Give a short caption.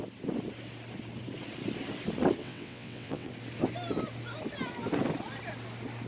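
Small passenger boat's engine running with a steady hum while wind buffets the microphone in frequent gusts and water rushes past the hull.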